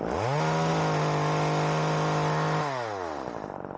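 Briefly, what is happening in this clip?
Poulan Micro XXV two-stroke chainsaw running without cutting.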